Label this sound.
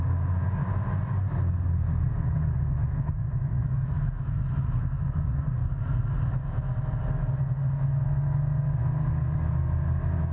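truck engine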